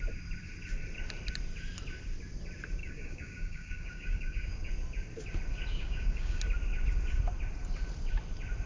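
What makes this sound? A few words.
animal call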